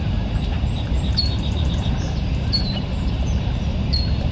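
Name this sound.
red-winged blackbird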